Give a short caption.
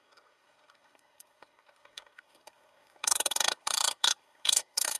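Bar clamps being set and tightened on a spruce cabinet carcass: scattered clicks and knocks of metal clamp parts and wood.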